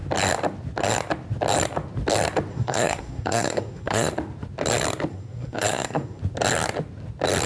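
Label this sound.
socket ratchet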